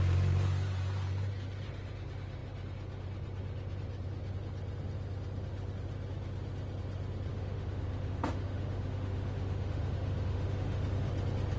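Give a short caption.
Straight-piped Farmall Super M tractor's four-cylinder engine driving a circular sawmill, running hard under load with the blade cutting through a log.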